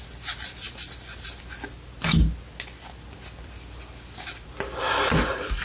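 Baseball cards being thumbed through one by one, a quick run of faint flicks and rubs of card on card. Then comes a louder knock about two seconds in, a quiet stretch, and a few more knocks near the end as cards are set down on the table.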